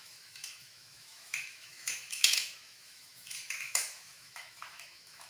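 Plastic interlocking toy blocks being handled, clicking against each other and tapping on a tiled floor: a series of short, sharp, irregular clicks, the loudest about two and a half seconds in.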